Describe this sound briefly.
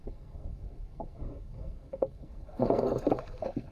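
Water lapping and sloshing against a fishing kayak's hull in uneven bursts over a steady low rumble, with a few short knocks from gear on the boat.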